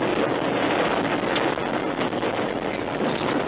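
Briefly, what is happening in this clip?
A car running off the road through grass and bushes: a loud continuous rush of tyre and undergrowth noise, crackling with vegetation scraping and slapping against the body and windscreen.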